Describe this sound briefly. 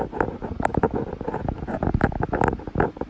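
Rapid, irregular knocks and rustling, loud and dense, with heavy low-end thumps.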